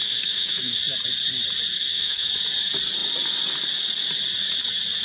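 Steady, high-pitched chorus of insects buzzing without a break, with a few faint ticks over it.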